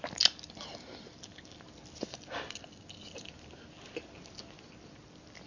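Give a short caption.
Close-miked mouth sounds of a person chewing and biting grilled street-food skewers, with wet chewing throughout and frequent sharp crunches and clicks.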